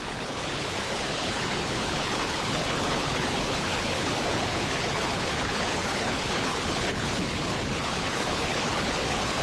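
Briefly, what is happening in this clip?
Water released from a dam, huge jets from the outlets crashing into the river below.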